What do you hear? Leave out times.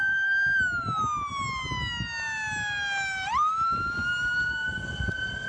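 Fire truck sirens on a code 3 response.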